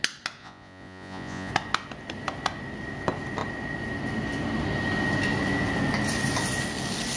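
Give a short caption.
A spoon clinks against a ceramic plate and bowl in scattered light taps.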